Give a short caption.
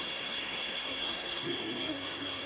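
Samsung 7 kg washing machine's brushed motor running on freshly replaced carbon brushes, turning the drum through its belt and pulley. It makes a steady whine and hum that wavers slightly in pitch.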